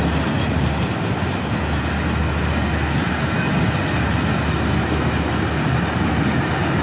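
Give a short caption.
A steam-hauled passenger train, LNER Peppercorn A1 Pacific 60163 Tornado and its coaches, rolling past close by as it pulls away: a steady rumble and clatter of wheels on rail.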